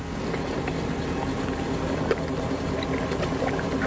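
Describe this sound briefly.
Rice-cake mill machinery running with a loud, steady low hum.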